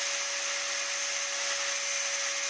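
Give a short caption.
Angle grinder running with a steady whine while its cutting disc grinds the pattern into a metal key blank.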